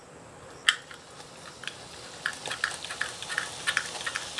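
Gram-flour sev dough pressed into hot oil in an iron kadhai, starting to sizzle and crackle from about halfway through and building. A single click about a second in.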